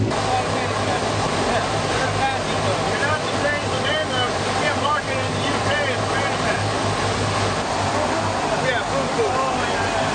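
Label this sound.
airplane engine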